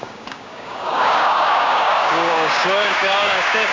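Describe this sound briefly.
Tennis rally on a grass court.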